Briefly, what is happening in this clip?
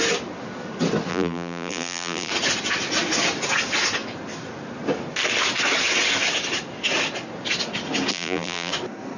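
A cardboard shipping box being handled and opened: knocks, scrapes and rustling as its flaps are folded back and a boxed product is slid out.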